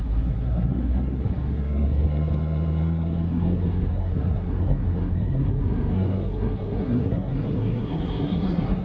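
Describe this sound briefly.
Subaru WRX's turbocharged flat-four engine, fitted with a COBB Big SF cold air intake, heard from inside the cabin while driving.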